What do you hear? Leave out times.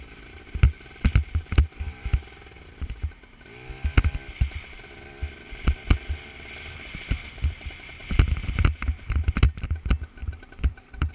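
Dirt bike engine running while riding a rough dirt track, picked up by a helmet-mounted camera, with many sharp knocks and thumps throughout.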